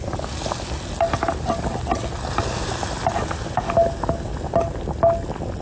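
Hot coconut-oil tempering of fried onion and curry leaves poured into simmering fish curry in a clay pot, sizzling. About eight sharp knocks come as the spatula taps the last of it out of the pan, several of them ringing briefly.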